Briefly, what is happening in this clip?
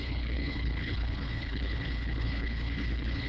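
Radio-controlled model helicopter in flight, heard from a camera mounted on the helicopter itself: a loud, steady drone of motor and rotors with a rough low rumble and a high whine that wavers slightly in pitch.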